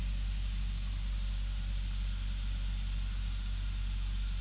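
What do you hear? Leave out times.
Cessna 172's piston engine and propeller droning steadily in the cabin, throttled back to about 1500 RPM on final approach for landing.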